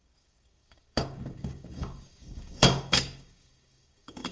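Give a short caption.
Metal parts of a feathering propeller knocking and clinking together as the blades and back cap are handled and fitted onto the hub body.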